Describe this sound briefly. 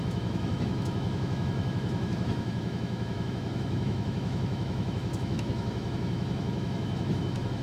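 Diesel railcar running steadily, heard from inside the front cab: an even rumble of engine and wheels on rail with several constant humming tones.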